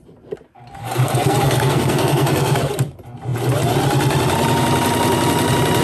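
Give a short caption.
Light clicks and fabric rustling.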